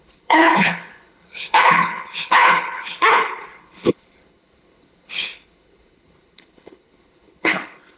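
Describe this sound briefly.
Miniature pinscher barking in short, sharp barks while in a play bow, facing its kibble.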